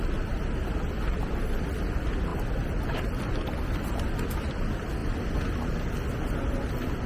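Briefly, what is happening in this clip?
City street ambience: a steady low rumble and hiss with no single clear event, of the kind made by traffic and wind on the microphone.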